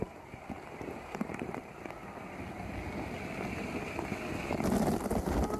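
Rushing, splashing water around an inner tube on a water park ride, heard through a waterproof phone pouch. It builds and gets louder and rougher about five seconds in, as the water churns up around the tube.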